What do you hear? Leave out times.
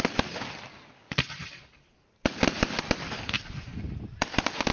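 Fireworks display.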